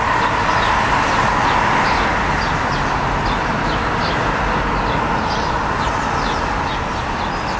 straßenatmo, vogelgesang, straßenbahn, autos
Baden-Württemberg, Deutschland